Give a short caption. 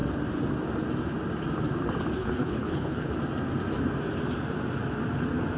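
Daegu Metro Line 3 straddle-type monorail car running between stations, heard from inside: a steady rumble of its rubber tyres on the guideway beam with a faint steady motor whine.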